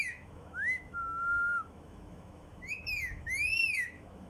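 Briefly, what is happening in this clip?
Rose-ringed (Indian ringneck) parakeet whistling and chirping: repeated arched whistles and short rising and falling notes, broken by quick trains of clicks.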